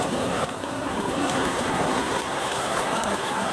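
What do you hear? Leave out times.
Steady rain falling on bare muddy dirt and shallow puddles, an even hiss of rain with scattered individual drops splashing.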